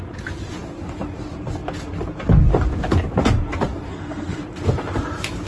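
Clicks of an interior door's handle and latch as the door is opened, then a heavy thump about two and a half seconds in, followed by a run of knocks and rustles.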